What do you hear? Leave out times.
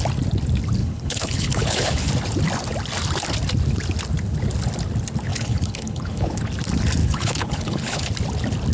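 Wind buffeting the microphone and water lapping against a small wooden outrigger boat, with scattered light knocks.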